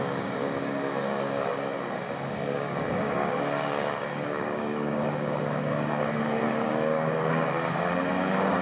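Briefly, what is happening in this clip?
De Havilland Canada DHC-6 Twin Otter's twin PT6 turboprops at full takeoff power, a steady propeller drone building as the plane runs down the dock toward the camera.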